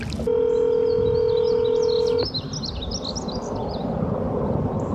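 Telephone ringback tone of an outgoing call still ringing unanswered: one steady ring of about two seconds that cuts off sharply, then a pause. Small birds chirp during the pause.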